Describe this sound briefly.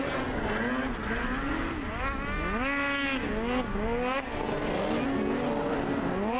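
Racing snowmobile engines revving hard, their pitch climbing and falling again and again as the riders work the throttle through the turns.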